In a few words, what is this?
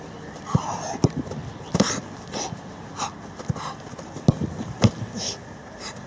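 football kick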